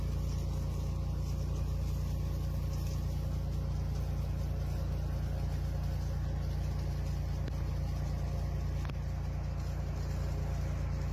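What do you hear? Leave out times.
An engine running steadily at a constant speed, giving an even low drone with no change in pace.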